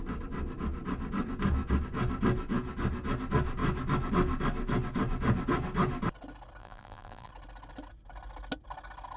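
A fine-bladed hand saw cutting through a balsa wood block in quick back-and-forth strokes. The sawing stops abruptly about two-thirds of the way through, leaving faint background with a single click.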